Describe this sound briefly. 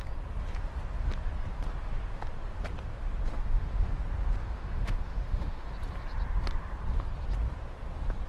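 Footsteps of a person walking through a city, with an uneven low rumble and many scattered sharp clicks over a faint background murmur.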